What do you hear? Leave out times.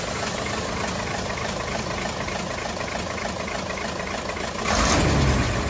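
Large truck engine idling steadily.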